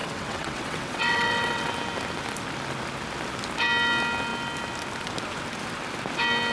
Cathédrale Saints Pierre, Paul et Quirin, Malmedy, Belgique - Bells under the rain - cloches sous la pluie
Recorded under an umbrella from above up on the hill.
Light rain.
Tech Note : Sony PCM-D100 internal microphones, wide position.
Wallonie, België / Belgique / Belgien, 4 January, ~12:00